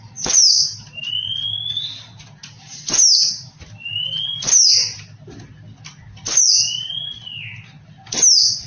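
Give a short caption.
Female white-eye (pleci) calling.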